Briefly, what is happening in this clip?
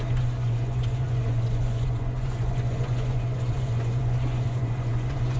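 Water poured from a small bucket into a can of sand, in two short splashes.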